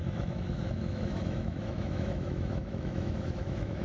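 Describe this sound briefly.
Race car engines at a racetrack: a steady low engine rumble.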